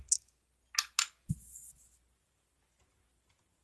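LEGO plastic bricks clicking and knocking as a LEGO fifth-wheel trailer is handled and hitched onto a LEGO truck: about five sharp clicks, one with a low thump, in the first two seconds, and a brief rustle.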